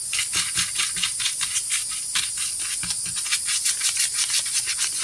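Bristle brush scrubbing soapy water over a two-stroke engine's cast aluminium crankcase: quick, irregular scratchy strokes, several a second, beginning about half a second in. The soap mix is being painted on under crankcase pressure to show air leaks as bubbles.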